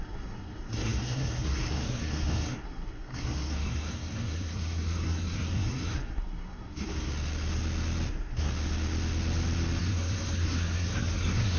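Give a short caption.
Avro 504K's rotary aero engine running steadily in flight, a low, even drone.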